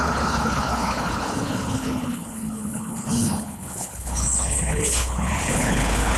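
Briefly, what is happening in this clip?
A front-loader garbage truck's diesel engine running as the truck drives past.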